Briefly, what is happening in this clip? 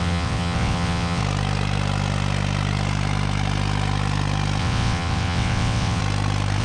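Farmtrac 45 tractor's turbocharged diesel engine running steadily while pulling a harrow, a deep even drone that holds the same speed throughout.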